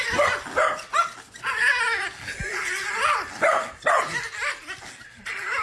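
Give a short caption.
Small dog yipping and barking in quick, excited bursts, play-barking as it lunges at a lint roller.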